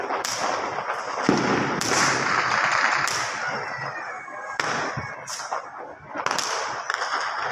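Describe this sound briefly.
Fireworks and firecrackers going off.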